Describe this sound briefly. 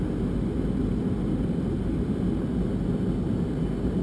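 Steady deep rumble of an airliner's engines and airflow heard inside the passenger cabin, on approach.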